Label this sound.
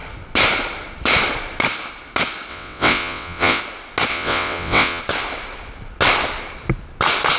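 gunfire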